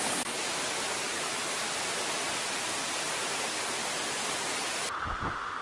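Steady rush of a small forest stream cascading over rocks. A little over five seconds in it turns duller and quieter, with a few low bumps.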